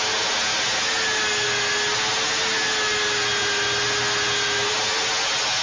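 Corded electric drill, clamped in a bench stand and spinning a polishing wheel, starts at full speed and runs loud and steady with a high whine, while a damascened steel pendant is held against the wheel to polish the pitted steel smooth.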